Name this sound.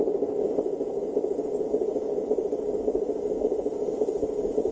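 RC truck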